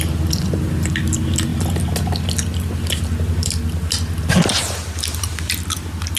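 Someone chewing a snack close to the microphone, with many small clicks over a steady hum, and a handling knock about four and a half seconds in.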